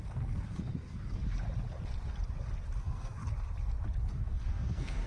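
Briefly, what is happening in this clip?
Wind buffeting the microphone and rough sea chop splashing against a kayak's bow as it is paddled.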